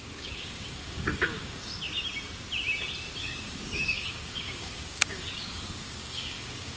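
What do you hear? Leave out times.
Several small songbirds singing in the background, with many short high chirps and phrases overlapping.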